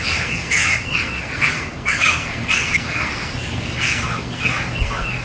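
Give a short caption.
Tomato and onion sauce sizzling and spitting in a frying pan: a faint, steady crackle of many small pops.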